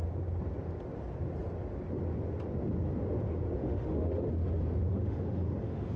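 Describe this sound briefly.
A loud, dense low rumble with a steady hum underneath, swelling slightly.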